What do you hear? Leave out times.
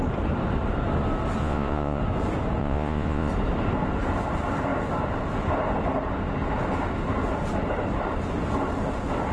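A JR Central 313 series electric train running at speed, heard from inside the driver's cab: steady running noise of wheels on rail and motors, with occasional light clicks.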